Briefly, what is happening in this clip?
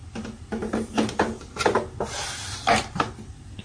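Hand-handling of a Degritter record-cleaning machine's black plastic parts, likely its removable water tank.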